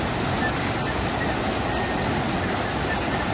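Small rocky stream rushing over stones in white water: a steady, even rushing noise.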